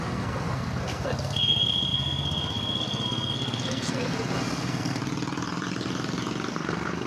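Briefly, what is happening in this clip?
Steady low rumble of a motor vehicle's engine running.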